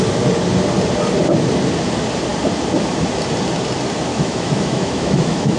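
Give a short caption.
Interior rumble of a Talent 2 electric multiple unit running through a station's pointwork, with the wheels knocking irregularly over points and rail joints over a steady low hum.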